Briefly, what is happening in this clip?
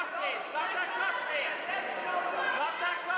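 Several voices shouting over one another in a large hall during a grappling exchange on the mat, with a few short thuds.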